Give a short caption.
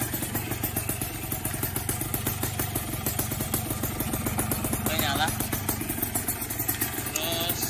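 Suzuki Satria 120 single-cylinder two-stroke engine idling steadily, with a fast, even pulsing and no revving.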